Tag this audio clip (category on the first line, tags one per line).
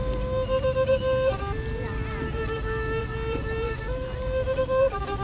Soundscapes > Nature
Kanchanaburi
insects
crickets
ambient
nature
soundscape
Thailand
sao
peaceful
natural